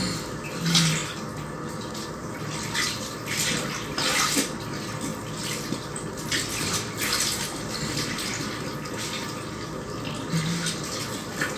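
Clothes being hand-washed in a plastic basin of water: irregular wet sloshing, splashing and swishing as the fabric is rubbed and squeezed.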